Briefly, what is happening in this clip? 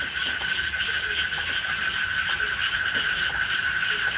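Steady night chorus of frogs, a continuous high-pitched calling that carries on without a break.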